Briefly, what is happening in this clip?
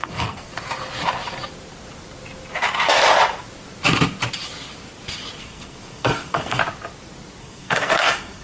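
Plastic building bricks and Technic parts of a LEGO-style clone set being handled and pressed together: intermittent clicks and short rattles as pieces are picked out and fitted, with a few sharper snaps among them.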